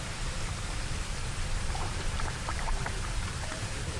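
Steady rushing noise of water, with a few faint ticks between about one and two and a half seconds in.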